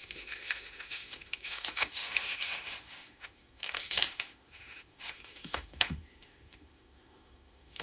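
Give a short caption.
Patterned craft paper being torn by hand in irregular rips.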